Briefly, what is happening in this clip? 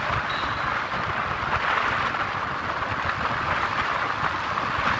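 Steady tyre and wind noise of a vehicle driving through a road tunnel, heard from inside the vehicle.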